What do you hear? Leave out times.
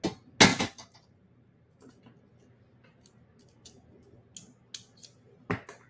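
Strand of beads being handled and opened, the beads knocking together in scattered small clicks and clinks.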